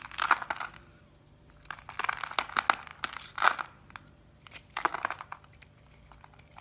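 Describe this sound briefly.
A utility-knife blade cutting into a bar of soap.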